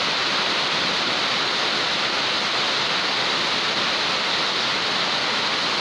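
A steady, even hiss that cuts off suddenly just before the end.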